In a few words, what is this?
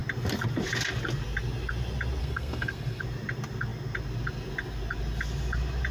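car indicator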